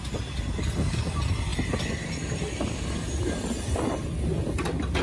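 LMS Jubilee class three-cylinder 4-6-0 steam locomotive 45596 Bahamas drawing slowly past along a station platform: a steady low rumble of wheels and motion that grows louder about half a second in as the cab comes level, with a few sharp knocks near the end.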